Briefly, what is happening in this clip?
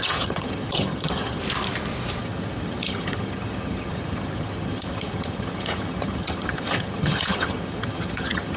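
Hands squeezing, folding and stretching a large mass of glossy clear slime with red makeup and glitter mixed in: irregular sticky pops, clicks and crackles in clusters, with a couple of brief quieter pauses.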